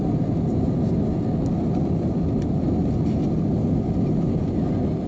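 Steady low rumble of an airliner cabin in flight: engine and airflow noise heard beside a passenger window.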